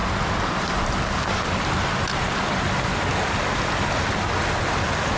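Steady rush of water from a spring-fed creek pouring into the river, with one sharp click about halfway through.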